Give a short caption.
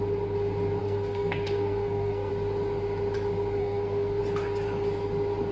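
A steady machine hum from a kitchen appliance or fan, with scattered light clicks and scrapes of a spatula against a stainless steel pot as batter is folded.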